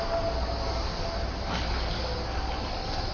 Night at Anchor - The Nile
Late night recording made at anchor along the Nile, Egypt (long version)
adhan, ambiance, ambience, ambient, anchor, boat, call-to-prayer, calm, dock, field-recording, insects, Islamic, marsh, meditate, meditation, nature, night, Nile, peaceful, pray, relaxing, religion, river, ship, spiritual, water, waves